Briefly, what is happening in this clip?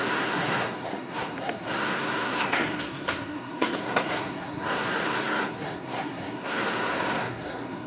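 Auto-loading CNC scoring machine for printed circuit boards running through its cycle.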